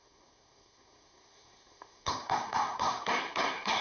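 Hammer tapping glued wooden dowels down into tight-fitting drilled holes in a wooden base: a quick, even run of sharp taps, about four a second, starting a little over two seconds in.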